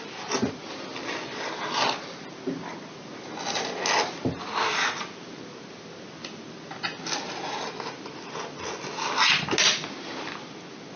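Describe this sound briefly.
Hand-handling of small hard parts: irregular scraping and rubbing with light clinks while working at a part that is stuck.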